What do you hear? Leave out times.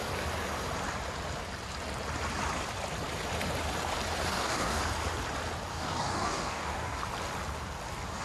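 Small waves washing onto a shore.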